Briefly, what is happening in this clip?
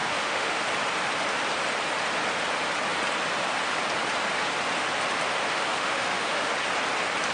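Steady rain falling on dense rainforest foliage.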